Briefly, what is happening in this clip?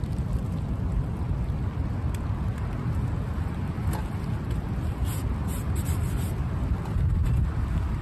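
Steady wind and rain noise outdoors.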